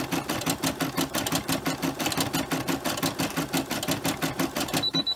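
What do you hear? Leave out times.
Embroidery machine stitching a cross-stitch fill with a rapid, even rhythm of needle strokes.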